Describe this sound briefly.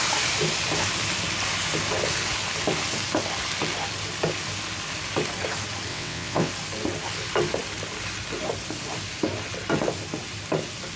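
Cut flat beans (shim, hyacinth beans) sizzling in hot oil in a karai as they are stirred with a spatula.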